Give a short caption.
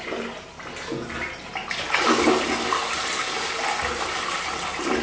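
Ceramic toilet flushing.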